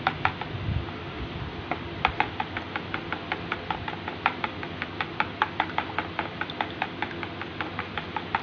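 Metal spoon beating egg yolks and oil in a plastic bowl, clicking against the bowl in a quick, steady rhythm of about four to five strokes a second.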